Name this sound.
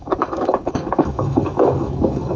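plastic casing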